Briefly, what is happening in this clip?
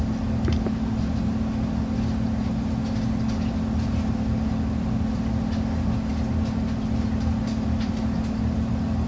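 Steady low mechanical hum.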